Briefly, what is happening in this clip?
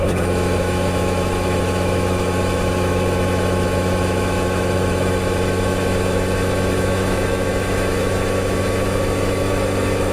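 Kawasaki Z900RS inline-four engine on its stock exhaust running steadily at cruising speed.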